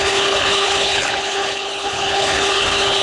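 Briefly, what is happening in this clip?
Electric hand mixer running steadily with a constant motor whine, its beaters whipping all-purpose cream and condensed milk in a glass bowl for a no-churn ice cream base.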